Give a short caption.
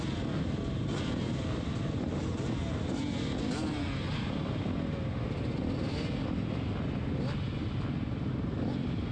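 Several motocross bikes' engines running together, with a loud steady drone.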